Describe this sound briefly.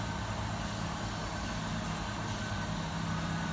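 Steady low mechanical hum of kitchen machinery such as fans and refrigeration running, an even drone with a light hiss over it.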